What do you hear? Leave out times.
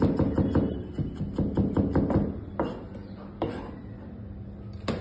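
Chef's knife chopping on a plastic cutting board.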